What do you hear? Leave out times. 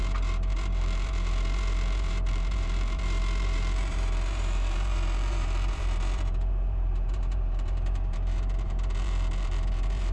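Skid-steer loader's diesel engine running steadily, heard from inside the operator's cab, with the higher machinery noise rising and falling a few times as the machine works.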